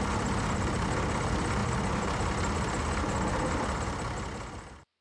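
Farm tractor engine running steadily as it pulls an implement across a field, fading away about four to five seconds in.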